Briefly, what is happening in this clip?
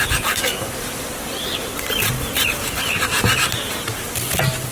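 Kitchen knife cutting a red bell pepper and green chilies on a wooden chopping board: irregular, scattered sharp knocks of the blade on the wood.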